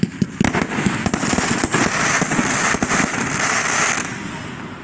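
Fireworks going off: a quick series of sharp bangs, then dense crackling from a glittering burst that fades out just after four seconds in.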